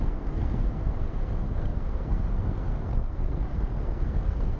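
Steady wind rush over the microphone of a motorcycle on the move, over the low drone of its engine.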